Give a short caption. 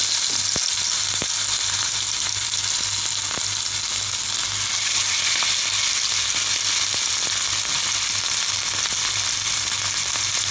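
Masala-coated fish steaks sizzling in hot coconut oil in a flat pan as they are shallow-fried.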